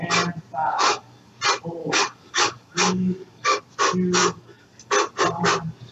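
A person's quick, forceful breaths, about three a second and irregular, some with a short voiced grunt: hard breathing in time with the movements of a cardio workout.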